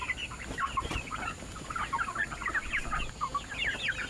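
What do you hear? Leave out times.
A flock of chickens clucking and chirping, many short calls overlapping.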